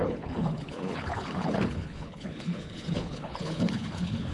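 A hooked snapper splashing at the surface as it is hauled up against the boat's hull, with water sloshing along the side over a low rumble.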